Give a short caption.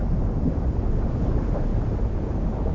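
Ocean surf meeting flowing lava: a loud, continuous deep rumble with a rough, crackling texture, steady throughout with no separate impacts.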